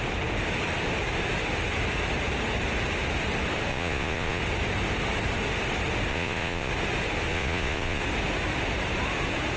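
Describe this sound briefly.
Concrete sculpture fountain: heavy streams of water pouring from its spouts and splashing into the pool below, a steady, unbroken rush.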